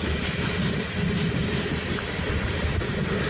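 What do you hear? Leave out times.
Freight train of covered grain hopper cars rolling past close by, steel wheels clattering and clicking over the rail joints.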